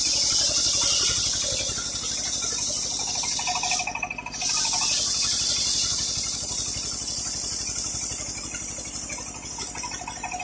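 A circular-saw blade on a sawmill bench is ripping through a teak log, making a loud, steady, high hiss of cutting over the low hum of the saw's drive. The cut breaks off briefly about four seconds in, then carries on.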